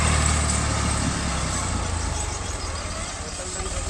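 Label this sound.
tractor engine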